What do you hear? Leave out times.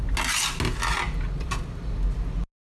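Metal spatula scraping and clinking against a wok as fried rice is tossed and scooped.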